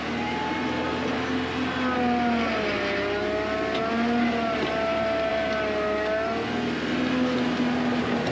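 Caterpillar 953 track loader's diesel engine working hard as the bucket digs into a dirt pile and lifts a load, its pitch sagging and rising again with the load, over a steady noisy clatter of the machine.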